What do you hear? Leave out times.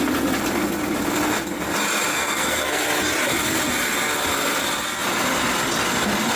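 Countertop blender switched on and running at high speed, pureeing raw potatoes, onion and garlic into a pulp.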